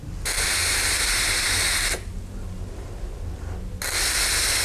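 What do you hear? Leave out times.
Vaping a Geekvape Aegis Boost pod mod at 30 W with the airflow fully open.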